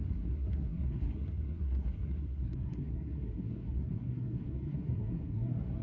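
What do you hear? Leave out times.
Boeing 777-300ER engines heard from inside the economy cabin as the jet climbs out after takeoff: a steady low rumble.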